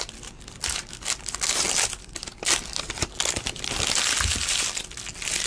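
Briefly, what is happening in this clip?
Wrappers of 2018 Topps Heritage baseball card packs being torn open and crinkled by hand, in repeated irregular rustling bursts.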